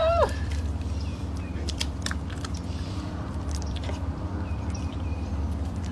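A Great Dane chewing a treat, a few scattered crunchy clicks over a steady low background hum. A short high call rises and falls in the first half second.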